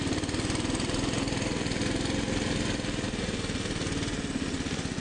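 A small gasoline engine running steadily at an even speed, its firing pulses fast and regular.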